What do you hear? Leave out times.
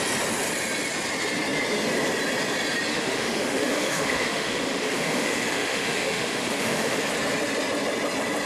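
Freight train of container flatcars rolling past at track level, the wheels squealing with thin wavering tones over the steady rolling noise.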